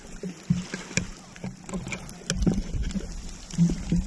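Handling noise of a handheld camera being lowered and set down on a pebble beach: irregular clicks and knocks of the camera and hands against the stones, with low thuds, growing busier toward the end.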